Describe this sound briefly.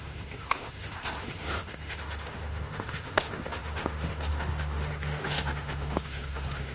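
Siberian husky panting as it walks.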